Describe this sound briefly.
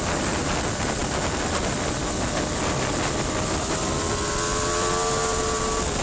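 Aprilia RSV4's V4 engine heard from onboard at track speed, its pitch climbing in several hard pulls with breaks and falls between them, under heavy wind rush on the microphone.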